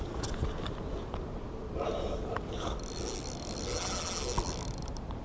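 Spinning fishing reel being cranked, its gears whirring steadily for about two seconds, amid scattered clicks of the rod and reel being handled.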